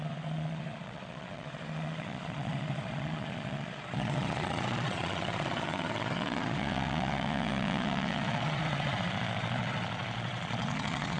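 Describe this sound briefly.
Old vehicle engines running, idling and revving, their pitch rising and falling.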